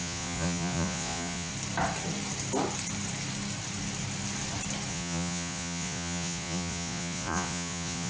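Diced zucchini sizzling steadily in oil in a frying pan on a gas hob, with three short knocks of a knife on a wooden cutting board.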